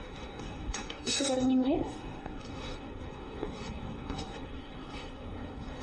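A metal spoon clicks and clinks against a steel mixing bowl about a second in, with a brief voice sound right after it; the rest is faint scattered ticks and scrapes.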